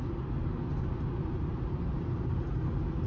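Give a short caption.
Steady low rumble of a car driving, heard from inside the cabin: tyre and engine noise.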